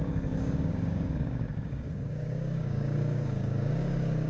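Motorcycle engine running at low speed on loose sand, the revs easing off about two seconds in, then rising again and holding steady.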